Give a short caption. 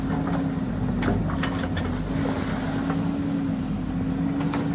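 JCB backhoe loader's diesel engine running steadily as the backhoe digs, with scattered knocks and clatter of stones against the bucket as it works through the wet riverbed gravel.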